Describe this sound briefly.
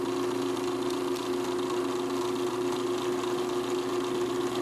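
Benchtop drill press motor running with a steady hum.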